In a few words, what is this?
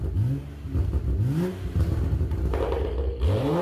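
car exhaust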